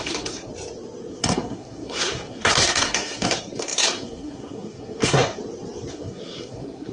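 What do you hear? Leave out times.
Irregular clicks and knocks of a cabbage and kitchen things being handled while the cabbage is washed.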